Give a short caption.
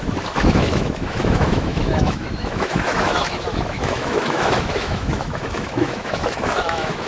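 Wind buffeting the camcorder's microphone in uneven gusts, mixed with shallow seawater sloshing and lapping close by.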